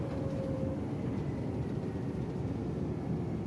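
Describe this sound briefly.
Volvo B9TL double-decker bus under way, heard from inside: its six-cylinder diesel runs steadily under road and body noise, with the slightly annoying hoover sound this bus has picked up.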